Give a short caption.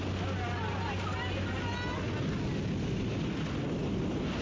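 Loud, steady rush of wind and aircraft engine noise through a jump plane's open door.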